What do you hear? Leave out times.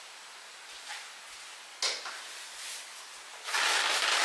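Styrofoam takeout clamshell boxes being handled and stacked on a stovetop.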